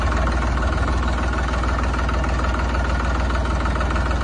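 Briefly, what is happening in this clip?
An engine running steadily at idle, with a low, even drone.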